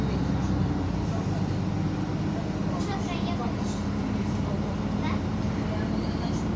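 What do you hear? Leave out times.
City bus interior: the bus's engine drones steadily with road and tyre noise while the bus drives at speed.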